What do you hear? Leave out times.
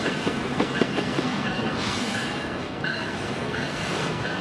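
Union Pacific double-stack intermodal freight train rolling past: a steady heavy rumble of the well cars with wheel clatter over the rail joints. A faint high steady whine runs through it, with brief sharper high-pitched squeals from the wheels now and then.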